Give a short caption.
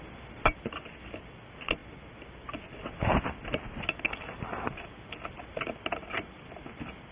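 Irregular knocks, taps and scrapes of a bird's feet and body moving about inside a nest cavity, dozens of them over a steady hiss.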